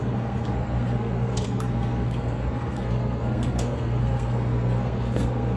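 A metal spoon clicking and scraping lightly against a ceramic plate and bowl while eating, several short taps, over a steady low hum.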